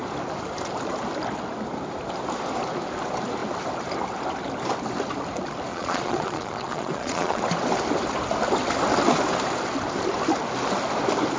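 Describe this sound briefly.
Small sea waves lapping and splashing close by, a steady watery wash with irregular little splashes.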